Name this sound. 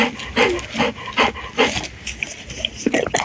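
dog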